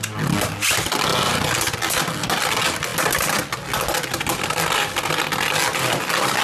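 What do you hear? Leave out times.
Plastic Beyblade Burst spinning tops battling in a Hasbro Rail Rush Beystadium.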